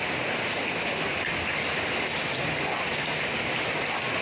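Heavy rain falling steadily on a flooded concrete yard, an even hiss with a few short, sharper splats.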